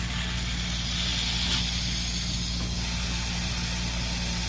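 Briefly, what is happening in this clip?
Small electric motor and plastic gears of a K'nex toy car whirring, over a steady low hum.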